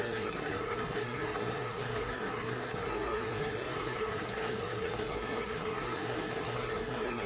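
Low, steady electrical hum: one constant mid-pitched tone with fainter higher tones above it, over an even hiss.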